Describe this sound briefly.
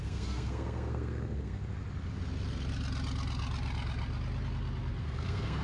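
Twin-turbo LS V8 engine running while driving, its engine note shifting a couple of times.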